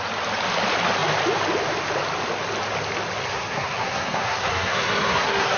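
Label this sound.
rushing noise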